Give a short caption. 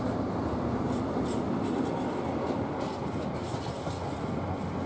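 A train accelerating.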